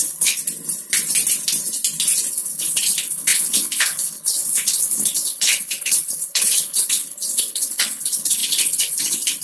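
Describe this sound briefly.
Rinse water driven by CO2 pressure jets out of a beer keg coupler and splashes onto a tiled floor.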